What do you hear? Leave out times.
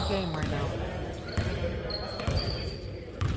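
A basketball bouncing repeatedly on a hardwood gym floor, with players' indistinct voices, all echoing in a large hall.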